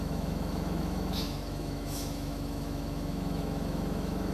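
Glassblowing bench torch burning steadily, a low even hum and rumble with a slight flutter. Two brief faint hisses come about a second and a half and two seconds in.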